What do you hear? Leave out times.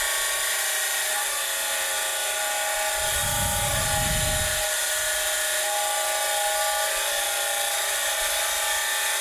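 Abrasive cut-off wheel on a 1700 RPM Baldor buffer motor grinding the profile of a steel knife blank: a steady whine with a grinding hiss.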